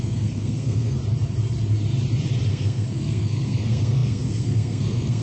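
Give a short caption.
Union Pacific manifest freight train's tank cars rolling past close by: a steady, loud low rumble of steel wheels on the rails.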